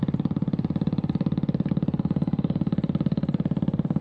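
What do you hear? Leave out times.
A small engine running steadily with an even, rapid pulse.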